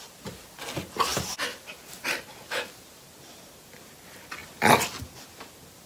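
A dog wriggling and rolling on its back on a blanket, making a string of short breathy noises, the loudest about four and a half seconds in.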